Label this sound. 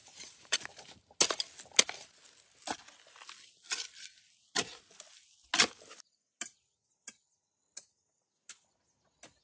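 hoe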